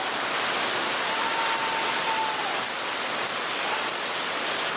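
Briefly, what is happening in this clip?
Heavy rain falling steadily, an even hiss of downpour on a paved parade ground.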